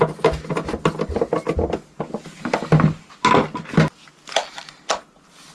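Hand screwdriver driving a screw into the plastic lid of a bulkhead light fitting: a rapid run of small clicks and creaks for about two seconds. Then several sharp knocks and clicks as the fitting is handled.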